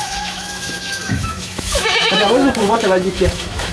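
A black-and-white cow giving a high, bleat-like cry, the call its owner's video likens to a human baby crying. One call is held for about a second at the start, and a louder, wavering call follows about two seconds in.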